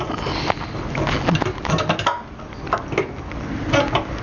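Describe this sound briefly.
Irregular clicks, knocks and scraping from gloved hands working parts into place at the top of a motorcycle fuel tank.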